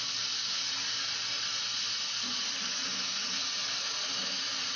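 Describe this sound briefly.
Steady hiss of a water jet from a hose spraying onto the metal chassis of a window-type air conditioner as it is washed out.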